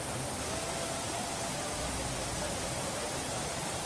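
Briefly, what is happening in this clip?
Waterfall pouring into a rocky pool: a steady, even rush of falling water.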